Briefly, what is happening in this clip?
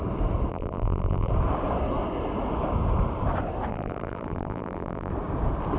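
Waves breaking and washing over jetty rocks, with wind buffeting the microphone.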